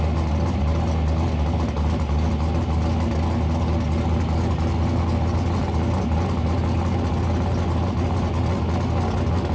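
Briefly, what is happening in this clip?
Drag race car's engine idling loudly and steadily at one pitch, with no revving.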